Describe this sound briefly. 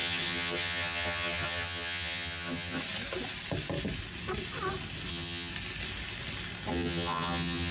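Choy sum stalks sizzling in hot oil in a stainless steel wok while being stir-fried, with scrapes and knocks of a nylon spatula against the pan.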